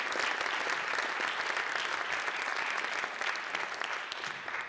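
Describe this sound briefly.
Audience applauding.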